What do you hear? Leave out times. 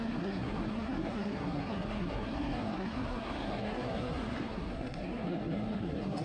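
Surf and wind noise on the microphone, with footsteps over shell-strewn sand.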